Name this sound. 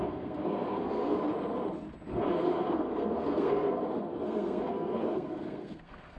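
RC car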